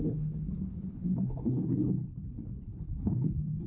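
Underwater sound of a scuba diver breathing out through the regulator: a low bubbling rumble in surges, easing briefly about two seconds in, then building again.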